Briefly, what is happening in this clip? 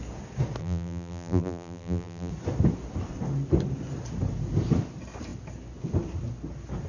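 People getting up from their seats around a table: irregular knocks, thumps and rustling as chairs shift and bodies move, over a steady low room hum.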